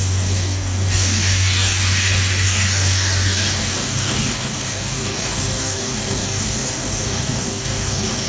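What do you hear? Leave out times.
Laser welding machine with robot running.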